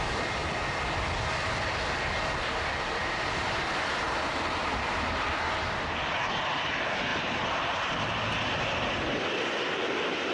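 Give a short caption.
Jet airliner engines running close by.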